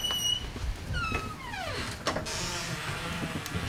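A door creaking on its hinges: a short high squeak held at one pitch, then a longer squeal that falls steeply in pitch, with a few light clicks after.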